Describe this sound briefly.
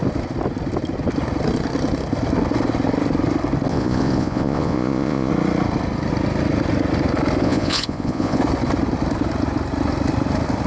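Dirt bike engine running while riding, its note swelling and easing several times with the throttle.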